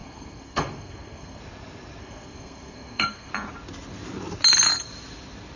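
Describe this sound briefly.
Amber glass bottles clinking and knocking against one another in a cardboard box, a dozen or so irregular clinks.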